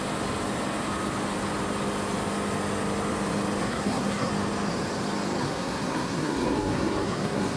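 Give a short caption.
Wood-Mizer LT70 band sawmill running steadily as its saw head travels along a Kentucky coffee tree log, the band blade sawing a cut. The running sound holds an even level.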